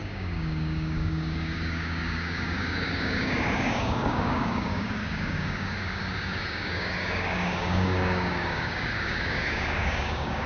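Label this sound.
vehicle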